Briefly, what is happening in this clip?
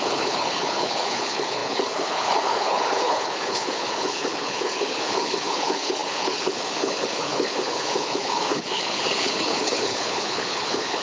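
Container freight train hauled by a Renfe class 269 electric locomotive passing close by at speed. The long string of container wagons goes by with a steady rush and continuous clatter of wheels over the rails.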